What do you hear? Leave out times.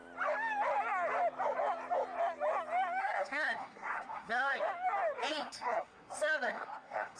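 A team of harnessed sled dogs barking and yelping nonstop, many voices overlapping, as the excited dogs wait to start a race. A steady low hum runs underneath through most of it.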